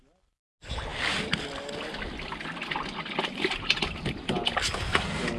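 Water sloshing and trickling with scattered small clicks and knocks, starting after about a second of silence near the start.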